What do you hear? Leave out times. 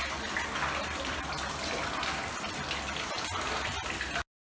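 Water trickling and dripping: a steady splashing haze dotted with many small drops.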